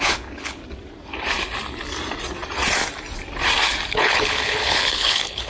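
Footsteps crunching and rustling through dry fallen leaves and undergrowth, in irregular steps that grow louder and busier in the second half.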